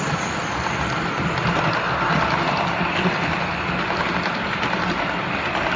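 OO gauge model train running along the track: a steady hum and rumble of the small motor and wheels on the rails.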